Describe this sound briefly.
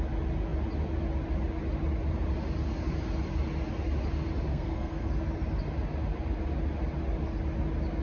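A V/Line N class diesel-electric locomotive idling steadily at a standstill, its EMD V12 two-stroke diesel giving a constant low rumble with a steady hum on top.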